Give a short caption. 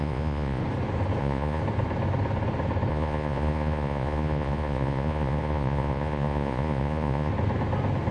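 On-board sound of a 2011 NABI 416.15 transit bus with a Cummins ISL9 diesel engine and ZF Ecolife six-speed automatic transmission, running steadily.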